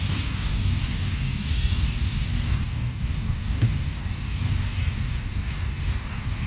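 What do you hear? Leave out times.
Steady outdoor ambience: a continuous high insect drone over a low rumble, with a few faint chirps.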